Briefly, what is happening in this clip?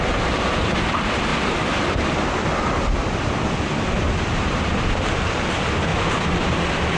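Steady rushing of a mountain stream's water, an even unbroken noise.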